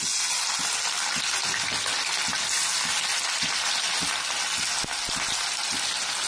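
Chopped onions and green chillies hitting hot oil and sizzling as they fry. The sizzle starts suddenly just as they go in and stays loud and steady.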